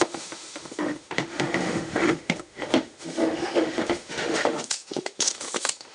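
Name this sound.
plastic bag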